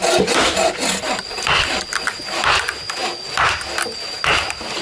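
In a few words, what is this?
log splitting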